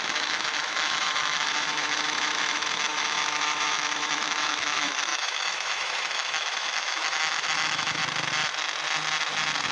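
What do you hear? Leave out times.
Electric angle grinder spinning a home-made paper cutting disc and cutting through cardboard with a steady, loud running noise.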